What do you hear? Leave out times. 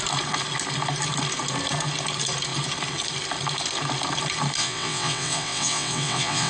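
Fire crackling: a dense, irregular run of sharp pops and snaps over a steady hiss and a low hum.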